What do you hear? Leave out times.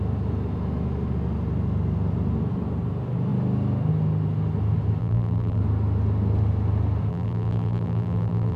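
Subaru WRX STI's turbocharged flat-four engine with an AEM cold air intake, running steadily.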